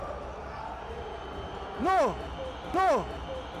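Steady murmur of a stadium crowd, then a man shouts "No!" three times, about a second apart, each shout rising and falling in pitch.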